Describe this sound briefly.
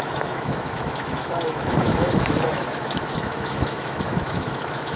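Wind buffeting the microphone over choppy water washing against a boat's hull.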